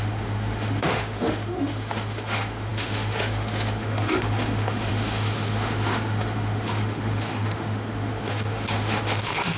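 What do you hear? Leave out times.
Handling noise from unpacking a plastic toy airliner from its cardboard box: scattered bursts of scraping and rustling with clicks and knocks of plastic against cardboard.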